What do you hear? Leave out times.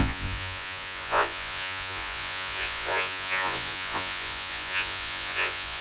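Diced onion and garlic sizzling in oil in a nonstick skillet.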